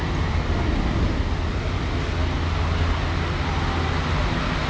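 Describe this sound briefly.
Steady low hum and rumble of a moving vehicle, heard from inside, with faint voices in the background.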